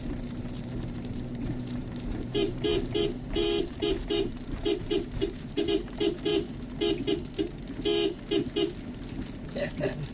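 A horn tooting in many short beeps, in quick clusters of two to four, for about six seconds, starting a few seconds in. Under it is the steady low rumble of a car driving on a wet road.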